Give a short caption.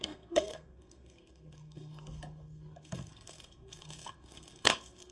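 Short clicks and knocks of a plastic soap dispenser and tumbler being handled and set down, with plastic packaging crinkling in between.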